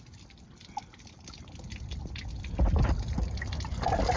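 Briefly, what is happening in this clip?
Radiator water draining from under a 1997 Dodge Ram 2500, dripping and splashing over the frame and oil filter onto the ground.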